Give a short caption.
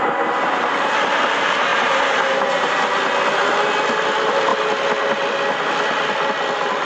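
Steady machine hum with several held tones over an even noise, unchanging throughout.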